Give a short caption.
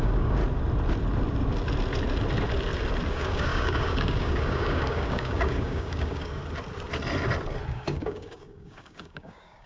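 Heavy wind buffeting on the microphone of a camera on a bicycle descending fast, mixed with tyre and road noise and scattered clicks and knocks over bumps.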